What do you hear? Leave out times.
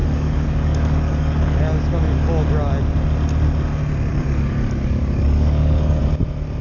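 Yamaha Kodiak ATV's single-cylinder engine running steadily while riding.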